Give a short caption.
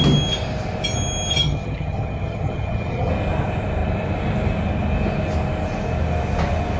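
EM Services–installed Shenyang Brilliant (BLT) passenger lift.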